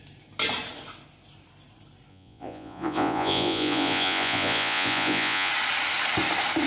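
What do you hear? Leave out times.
Corn-flour-dusted crabs frying in very hot oil in a steel wok.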